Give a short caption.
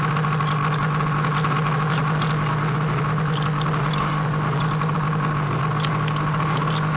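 Snowmobile engines. First a sled's engine rises and falls in pitch as it is ridden.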